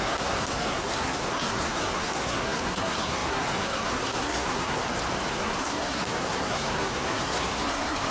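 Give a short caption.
Steady rain, an even hiss with many sharp drop ticks scattered through it.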